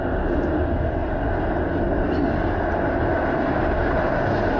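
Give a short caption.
A TTC Flexity low-floor streetcar passing close by, its wheels running on the rails with a deep rumble and a steady hum from its drive.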